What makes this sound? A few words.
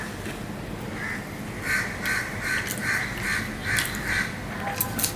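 bird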